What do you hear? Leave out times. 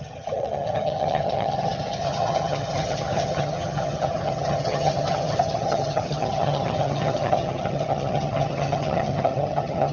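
Steam locomotive hauling a train of passenger coaches as it passes.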